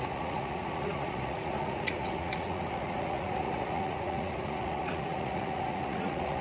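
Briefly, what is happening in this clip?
Steady machine hum with a few faint metallic clicks as an adjustable wrench is fitted and worked against the rusted steel barrel of a pneumatic chipping hammer.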